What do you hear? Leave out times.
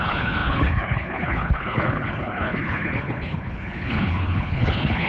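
Ice hockey play in an echoing rink: skate blades scraping the ice, with several sharp clacks of stick on puck or puck off the boards, and players' calls.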